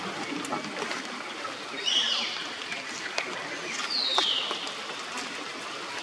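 Two short, high-pitched animal calls over a steady outdoor hiss: one about two seconds in and a falling one about four seconds in. The sound cuts off abruptly just before the end.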